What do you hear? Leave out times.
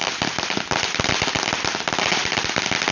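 Ground-level consumer firework crackling and popping rapidly as it sprays sparks.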